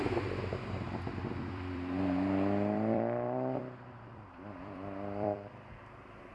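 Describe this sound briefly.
SEAT Leon Cupra 280's 2-litre turbo four-cylinder through a Scorpion cat-back exhaust, driving past under acceleration.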